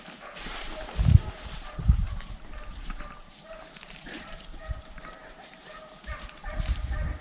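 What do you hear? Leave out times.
A dog barking repeatedly in the distance, short calls at a steady pitch, with bursts of low rumble on the microphone.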